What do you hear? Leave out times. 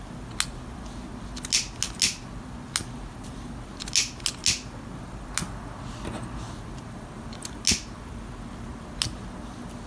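A hand-held lighter struck again and again, giving about fifteen sharp clicks at uneven intervals, as its flame is brought to the edges of organza ribbon petals to singe them so they curl.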